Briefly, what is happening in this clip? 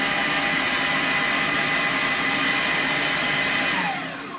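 Food processor lid clicked into place with a few sharp plastic knocks.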